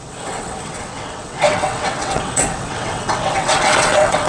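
Multimeter probe tips clicking and scraping against the metal terminals of a Samsung dryer heating element as its coil is tested for continuity. The clicks start about one and a half seconds in and come in a short irregular run. The meter reads nothing: the coil is burnt out, open.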